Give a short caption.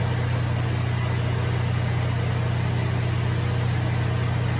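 Large 1250 kVA diesel generator set running steadily under a heavy electrical load of about 1000 kW, giving a constant low drone with no change in engine speed.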